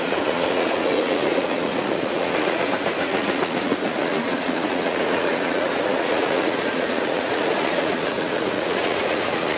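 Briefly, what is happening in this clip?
Freight cars of a long train rolling past at close range: a steady rumble and clatter of steel wheels on the rails.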